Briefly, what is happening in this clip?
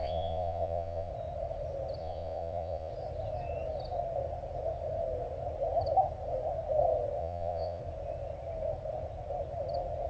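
Riverside wildlife.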